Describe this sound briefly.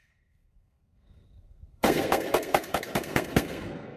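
Molot VEPR-12 semi-automatic 12-gauge shotgun with a JMac Customs RRD-4C muzzle brake.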